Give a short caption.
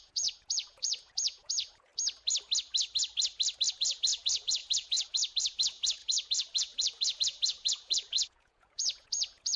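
Female ciblek (bar-winged prinia) calling to attract males.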